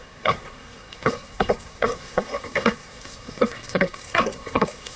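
Wooden spatula stirring chopped garlic frying in oil in a non-stick electric pot: repeated scrapes and taps, about two or three a second, over a light sizzle.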